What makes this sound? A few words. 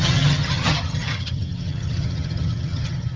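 truck engine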